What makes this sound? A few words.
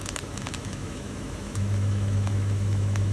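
hum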